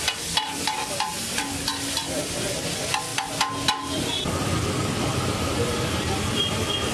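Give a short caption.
Egg and tomato mixture sizzling on a large flat street-food griddle.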